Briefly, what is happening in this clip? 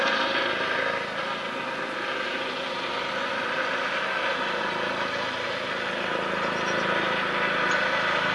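Eurocopter EC135 police helicopter flying overhead: steady turbine and rotor noise with a whine of several held tones from the shrouded fan tail rotor.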